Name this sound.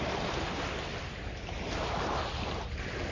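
waves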